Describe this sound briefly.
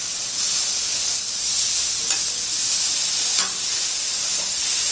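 Food frying on a hot teppanyaki iron griddle: a steady high sizzle.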